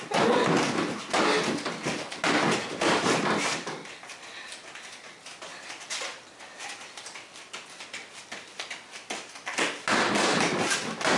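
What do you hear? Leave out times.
Flurries of rapid kicks and punches striking a Century Wavemaster freestanding punching bag. Four bursts of several quick hits each.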